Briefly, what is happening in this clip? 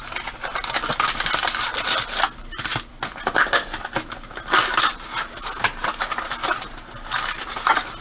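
Plastic shrink wrap being torn and crinkled off a trading-card hobby box, in irregular crackles and sharp snaps, along with the cardboard box being opened and foil card packs handled.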